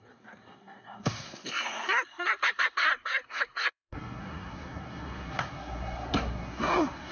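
A sharp knock, then a person's voice in quick up-and-down bursts. After a cut comes a noisy outdoor rumble with a couple of knocks and short voice sounds, and a wavering high-pitched voice near the end.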